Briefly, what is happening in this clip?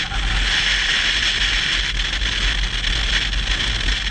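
A motorcycle on the move: steady wind rush over the microphone with a low engine and road rumble underneath.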